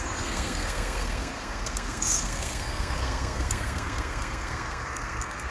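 Road traffic running steadily along a busy road and highway, with wind rumbling on the microphone and a few faint sharp ticks.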